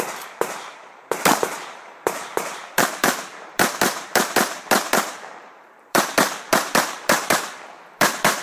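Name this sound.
handgun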